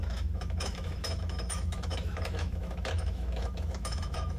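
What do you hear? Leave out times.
Metal nut being spun by hand up the threaded body of a sink's pop-up drain assembly: a run of small, irregular metallic clicks and ticks as it turns on the threads, running freely now that it is past Teflon tape on the threads.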